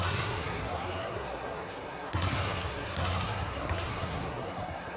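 Basketball bouncing on a court floor: about five dribble thuds at uneven spacing, two close pairs and a single one, with a brief high squeak near the end.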